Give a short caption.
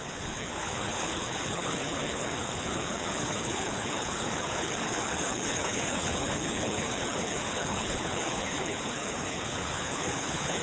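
Whitewater rapids rushing steadily, heard from an action camera close to the water.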